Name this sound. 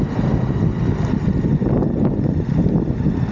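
electric skateboard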